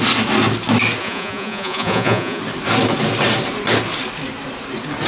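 A few separate light knocks and clatters, about four in five seconds, of tools being handled against a plasterboard wall after the oscillating multi-tool has stopped.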